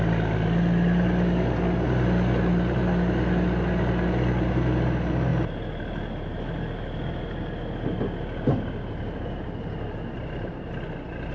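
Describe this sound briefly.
Heavy diesel engine of earthmoving equipment running at idle.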